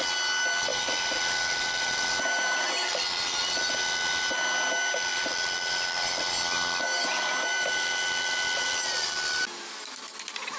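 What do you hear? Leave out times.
A drilling machine runs with a steady motor whine as its bit bores into a hardwood block.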